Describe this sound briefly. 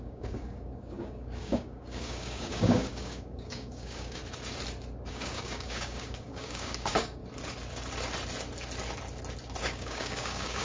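Kitchenware being handled and unpacked: scattered light clinks and knocks.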